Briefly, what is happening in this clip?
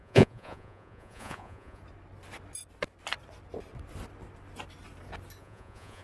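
Irregular clicks, knocks and metal clinking from handling a ratchet strap with steel hooks and a plastic Argo super track on its wheel.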